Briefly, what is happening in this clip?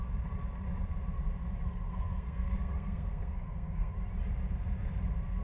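Wind rushing over an action camera's microphone during a tandem paraglider flight, a steady low rumble.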